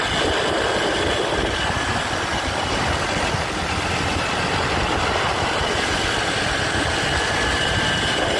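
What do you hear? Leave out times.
Motorcycle running along a road, its engine mixed with wind rushing over the microphone.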